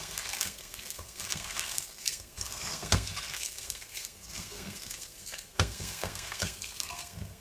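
Hands squeezing and mixing wet onion bhaji batter of sliced onion and gram flour in a stainless steel bowl, an uneven sticky rustling with a few sharper knocks, the loudest about three seconds in and another near six seconds.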